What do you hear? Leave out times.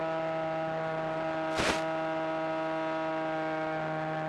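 Electric motor and propeller of an FPV aircraft, a steady droning hum carried over the analog video link.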